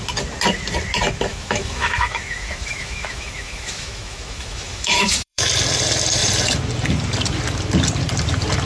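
A metal spoon clinking and scraping against a ceramic plate as a salad is stirred, in sharp separate clicks. After a cut about five seconds in, hands swish vegetables in water in a stainless-steel bowl, a steady splashing hiss.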